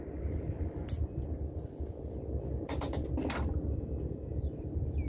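Knocks and clunks of a gill net and its catch being hauled aboard a small fishing boat: one knock about a second in, then a quick cluster of three near the middle, over a steady low rumble.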